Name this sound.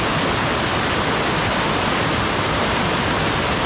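rushing water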